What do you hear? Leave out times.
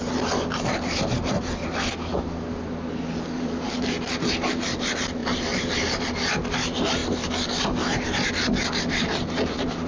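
Rag being scrubbed hard over a wooden cabinet's finish with cleaner.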